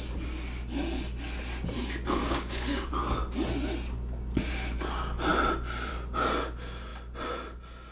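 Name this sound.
breathing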